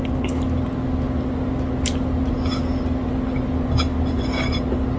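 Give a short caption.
Eating by hand: soft wet chewing and small scattered clicks as fingers pick food from a glass dish, over a steady low hum.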